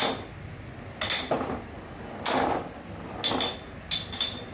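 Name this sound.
spinning top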